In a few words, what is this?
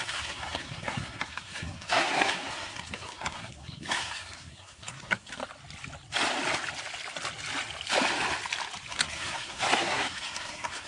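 water splashing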